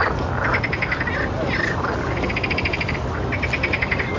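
A chorus of pond frogs croaking: repeated trills of rapid pulses, each under a second long, coming one after another and overlapping.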